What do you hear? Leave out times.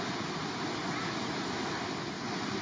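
Whitewater of a standing river wave rushing steadily, with a few short sharp knocks.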